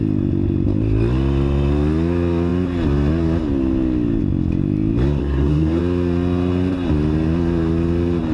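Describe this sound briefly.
Dirt bike engine under way, its pitch rising and falling back again and again as the throttle is worked.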